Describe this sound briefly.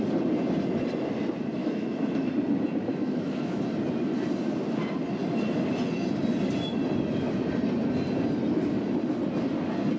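BNSF double-stack intermodal freight train's cars rolling past steadily, a loud, unbroken rumble of wheels on rail.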